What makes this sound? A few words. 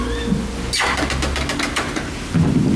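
dog claws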